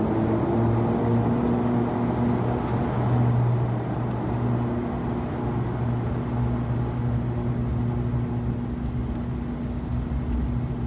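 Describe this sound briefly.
ATR 72-500's Pratt & Whitney Canada PW100-series turboprop engines and propellers heard from inside the cabin as power comes up for the take-off roll.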